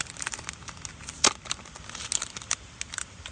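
Close handling noise: a string of irregular sharp clicks and crinkles, loudest about a second in, as hands work a soft-plastic stick bait and a small hook.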